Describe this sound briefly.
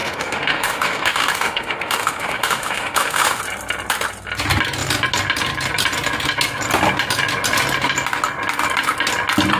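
Marbles rolling and clicking down a marble run track: a dense, continuous clatter of small hard clicks and rattles.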